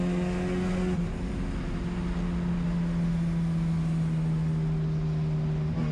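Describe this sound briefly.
Supercharged Honda Civic four-cylinder engine under steady acceleration.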